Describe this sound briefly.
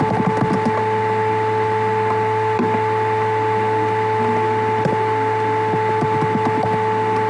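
Computer keyboard keys and mouse clicks.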